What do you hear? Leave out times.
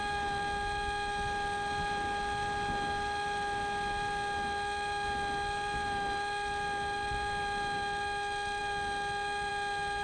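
Electric motor and propeller of a Flying Wings Slipstream RC flying wing in flight, heard from the onboard camera. It gives a steady, high-pitched whine at constant throttle, with a rough rush of air against the microphone underneath.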